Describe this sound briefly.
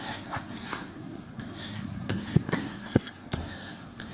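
Fingers pressing and rubbing a freshly applied sticker flat on a paper sticker-album page: a soft scraping rustle of skin on paper.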